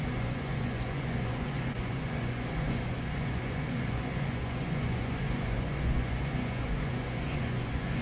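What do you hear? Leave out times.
Steady low mechanical hum, with no sudden sounds standing out.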